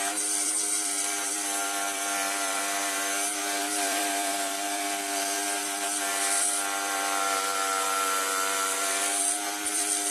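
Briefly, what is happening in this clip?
Pégas 21-inch precision scroll saw running, its blade sawing through a thin piece of wood as it is fed along the outer outline.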